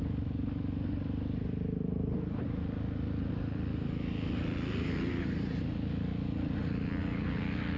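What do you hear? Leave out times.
Yamaha Raptor 700 ATV's single-cylinder four-stroke engine running under throttle while being ridden on dirt, its pitch rising and falling as the throttle opens and closes.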